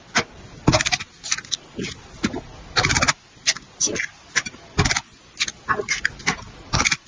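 Raw eggshells cracked and pulled apart by hand, a string of sharp crackling clicks, some of them longer crunches, coming irregularly once or twice a second.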